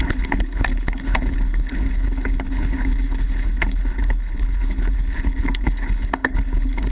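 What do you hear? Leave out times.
Mountain bike riding fast down a dirt trail: steady rumble with wind buffeting on the microphone, and frequent sharp clicks and rattles as the bike goes over bumps and roots.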